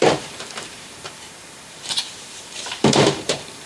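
Plastic DVD cases being set back onto a wooden shelf: a sharp clack just after the start, then a short cluster of clacks and knocks about three seconds in.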